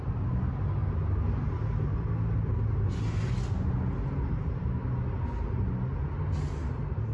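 Steady low mechanical hum of shop machinery, with two short bursts of hiss: one about three seconds in, lasting under a second, and a briefer one about six and a half seconds in.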